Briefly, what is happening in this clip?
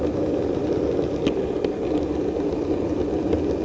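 Model diesel multiple unit running along the layout track: a steady motor and running hum.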